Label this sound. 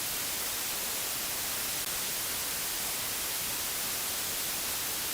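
static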